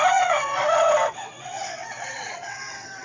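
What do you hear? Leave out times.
Rooster crowing.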